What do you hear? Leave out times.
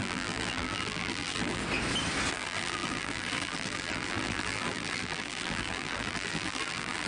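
Freight train of covered silo tank wagons rolling steadily past: continuous wheel-on-rail noise with irregular clicks.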